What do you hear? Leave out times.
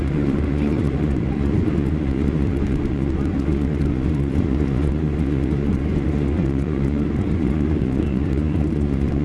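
Steady, deep cabin noise inside a Boeing 737 on landing approach with its flaps extended: the jet engines and the rush of air over the wing, heard from a window seat over the wing.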